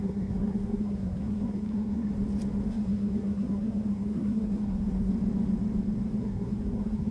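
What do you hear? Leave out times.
Car driving at a steady speed, heard from inside the cabin: an even drone of engine and tyres on smooth pavement.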